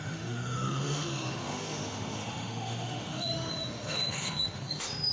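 Street traffic: a siren-like tone holds steady, then slides down in pitch over about three seconds, over a low vehicle rumble. Near the end come short, repeated vehicle horn honks.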